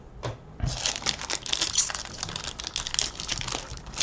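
Cellophane wrapper of a 2020-21 Prizm basketball card cello pack being torn open and crinkled by hand, a dense crackling that starts about a second in.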